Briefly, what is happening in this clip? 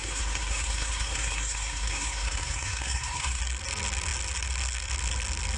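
Small go-kart engine running under way, a steady low rumble.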